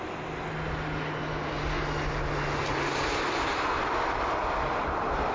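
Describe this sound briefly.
Airbus A220-300's Pratt & Whitney PW1500G geared turbofans on the landing roll.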